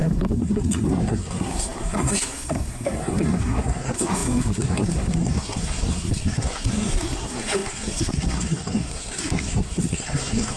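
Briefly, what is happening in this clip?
Water lapping against a small wooden canoe's hull, with wind on the microphone.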